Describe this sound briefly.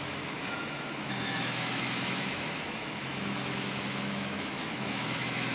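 Hydraulic excavator's diesel engine running under hydraulic load as the boom and car-dismantling shear are worked, rising and falling in level a few times as the engine takes the load.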